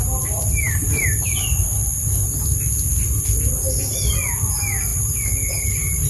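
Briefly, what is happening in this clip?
Outdoor animal ambience: short bird chirps, several of them, over a steady high-pitched insect drone and a low rumble.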